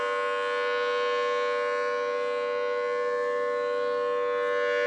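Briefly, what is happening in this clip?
Federal Signal Thunderbolt 1000T outdoor warning siren sounding its steady alert tone.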